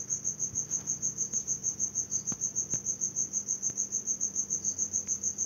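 A cricket chirping steadily, an even pulsing high trill of about eight pulses a second, with a faint low hum beneath it.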